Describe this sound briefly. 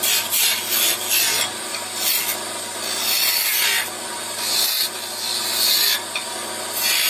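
Wood lathe turning a wooden spindle while a hand-held steel chisel cuts into it.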